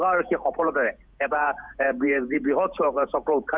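Speech only: a man reporting over a telephone line, his voice thin with the top cut off, talking almost without pause.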